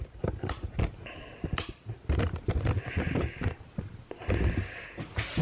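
A plastic food storage container full of rice being handled and set down on a kitchen counter: a run of sharp clicks, taps and knocks.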